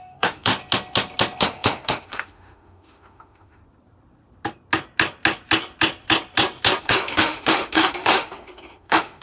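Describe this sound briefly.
Claw hammer driving nails into the wooden boards of a crate frame.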